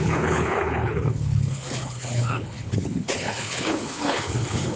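Fishing bangka's Mitsubishi 4DR5 four-cylinder diesel engine running, with water rushing and splashing along the hull and outrigger. The engine's steady drone turns uneven after about a second, and there is a single sharp knock a little past three seconds in.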